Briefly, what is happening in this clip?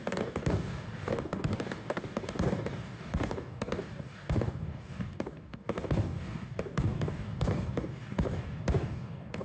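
Fireworks finale barrage.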